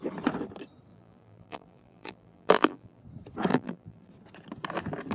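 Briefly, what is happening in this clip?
A set of steel Allen keys in a fold-out holder clinking and rattling as it is handled to find the right size for the bolts. The sound is a scattered run of sharp metallic clicks and clinks.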